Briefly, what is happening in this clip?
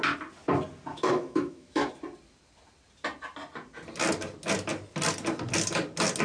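Irregular clicks and knocks of a screwdriver and a metal horn bracket against the car's steel front panel as a horn is screwed into place.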